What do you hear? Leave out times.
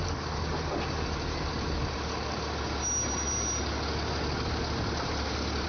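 Automated side-loader garbage truck's diesel engine running steadily.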